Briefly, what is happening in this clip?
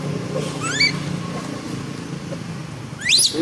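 Baby monkey giving short, high-pitched squealing cries that slide up in pitch.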